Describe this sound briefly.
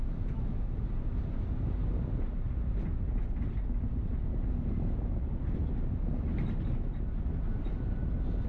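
Bus on the move heard from the driver's cab: a steady engine drone and road rumble, with short rattles and clicks now and then.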